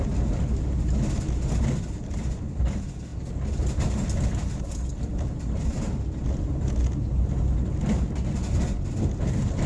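Car driving along a rough residential street: steady low road and engine rumble with frequent small knocks and rattles from the bumps.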